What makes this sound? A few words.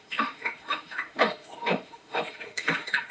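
chewing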